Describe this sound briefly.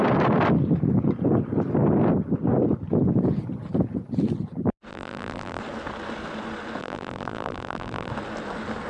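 Loaded touring bicycle rolling over a rough gravel track: tyres crunching on loose stones and the bike and its bags rattling and knocking irregularly, with wind buffeting the microphone.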